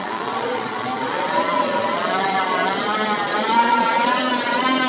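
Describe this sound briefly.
Tower crane's drive motor whining as the crane slews.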